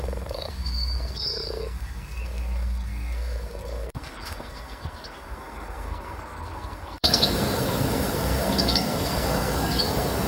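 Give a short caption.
Common frogs croaking in a breeding chorus, a series of low purring calls, with birds chirping over them.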